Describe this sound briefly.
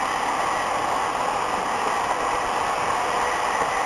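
O-gauge model train, an MTH Premier F59PHI locomotive with Amfleet cars, running on three-rail track with a steady running noise.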